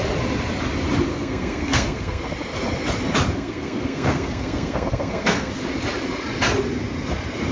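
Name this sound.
freight train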